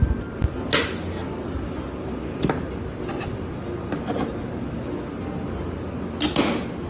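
Kitchen knife cutting strawberry slices on an end-grain wooden cutting board: scattered soft clicks and taps of the blade meeting the wood, with a louder double knock near the end.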